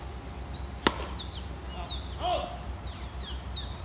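A tennis ball struck by a racket about a second in: one sharp pop. After it, birds chirp in quick, high, falling notes over a steady low rumble.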